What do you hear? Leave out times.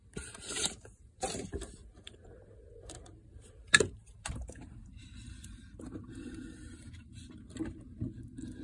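Scattered light scrapes and clicks as an African bullfrog shifts and feeds in granular substrate.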